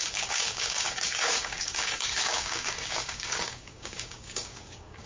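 Crinkling of a plastic-foil trading-card pack wrapper as it is handled and opened, loudest in the first second and a half and fading out after about four seconds.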